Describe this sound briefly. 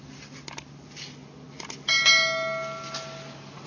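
Plastic cap of a Mercedes-Benz coolant expansion tank being screwed back on and turned until fully closed by a gloved hand: a run of irregular plastic clicks and glove-on-plastic rubbing over a low steady hum.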